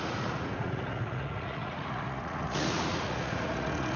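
Heavy cinematic boom hits over a steady low drone: the tail of one fades out at the start, and a second lands about three seconds in as the next title appears.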